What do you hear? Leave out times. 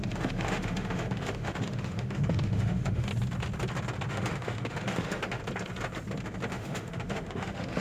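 Car cabin noise while driving in rain: a steady low road and engine rumble, with rain pattering on the roof and windscreen.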